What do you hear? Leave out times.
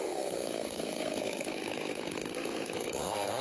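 Two-stroke chainsaw with a 28-inch bar cutting into the trunk of a large conifer during felling. The throttle is blipped up and down in quick revs.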